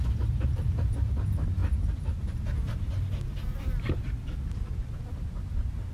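A dog panting rapidly, the breaths growing weaker toward the end, over a steady low rumble.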